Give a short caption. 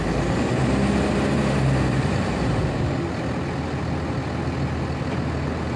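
Interior sound of a NovaBus RTS transit bus, its Cummins ISC diesel engine running steadily at low speed, heard on board.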